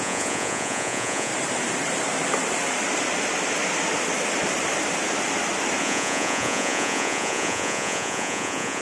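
A steady, even rushing noise with no breaks or rhythm, like running water.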